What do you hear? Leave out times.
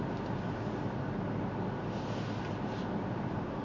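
Cabin sound of a 2023 BMW X7 M60i rolling slowly: a steady low rumble of engine and tyres.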